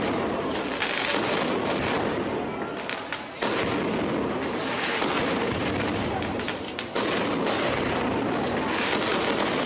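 Firework display: aerial shells bursting overhead in a dense, continuous run of bangs and crackles. Two sharp new bursts stand out, about three and a half and about six and a half seconds in.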